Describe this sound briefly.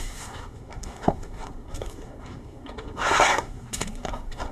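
Plastic shrink wrap crinkling and tearing, with cardboard hobby boxes being handled and set down, as sealed boxes of trading cards are unwrapped and opened. The sounds come as many short, irregular crackles and taps.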